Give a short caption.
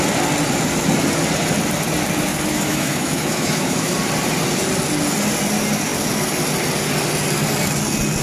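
Continuous workshop noise from arc welding of steel screw piles and the machinery around it: a steady, dense hiss.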